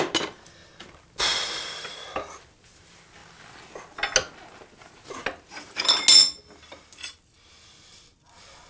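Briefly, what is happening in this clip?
Blacksmith's hammer striking wrought iron on an anvil.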